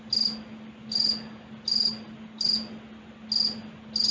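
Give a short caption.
A cricket chirping.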